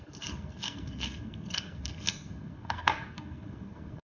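Threaded battery cap of a pen-style fiber-optic visual fault locator being unscrewed by hand, giving a run of small irregular ticks and scrapes. A few sharper clicks come in the second half as the AA battery is drawn out of the metal tube.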